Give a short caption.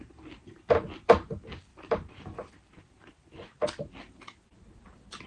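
Chewing and crunching of a mouthful of rice and curry eaten by hand, with crisp bites into raw onion.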